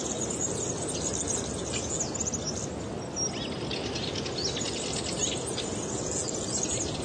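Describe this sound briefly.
Outdoor nature ambience.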